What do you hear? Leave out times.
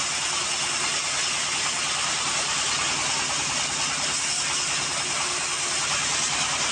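Homemade engine-driven band sawmill running steadily as it rips a teak plank: a continuous machine drone with a low hum and the hiss of the blade in the wood.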